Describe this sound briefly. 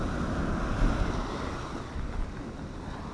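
Small surf waves breaking and washing up a sand beach, with wind buffeting the microphone.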